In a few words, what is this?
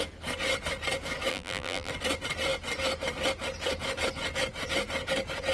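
saw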